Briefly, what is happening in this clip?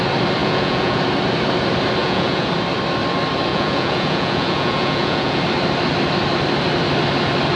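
Alsthom diesel-electric locomotive idling at a standstill, a loud, steady engine hum.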